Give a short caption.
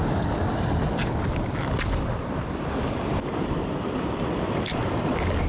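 Wind and sea surf on an exposed breakwater, a continuous rushing noise that swells and eases, with gusts buffeting the microphone.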